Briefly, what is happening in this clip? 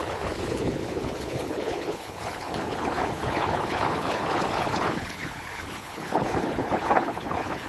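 Wind buffeting the microphone in uneven gusts, over the wash of sea water against the pier.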